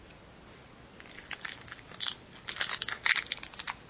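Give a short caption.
A few scattered light crackles.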